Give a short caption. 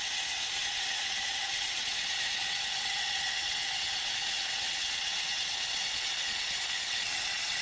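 Chipboard crawler track of a prototype model tractor turning on its geared drive, a steady mechanical whirring and ratcheting clatter.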